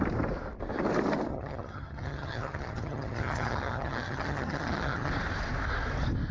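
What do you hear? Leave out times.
Mountain bike descending a dry dirt trail at speed: wind rushing over the camera microphone, with the tyres rolling over dirt and the bike clattering over bumps.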